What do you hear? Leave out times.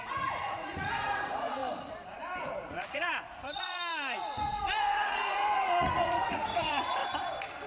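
A basketball dribbled on a hard gym court, with players and spectators shouting throughout.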